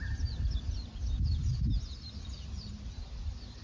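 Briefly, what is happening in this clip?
Small birds chirping in short, high notes throughout.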